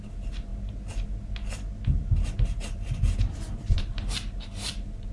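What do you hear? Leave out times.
Pencil sketching on paper: short, light scratchy strokes in irregular runs with pauses, and one longer, louder stroke late on.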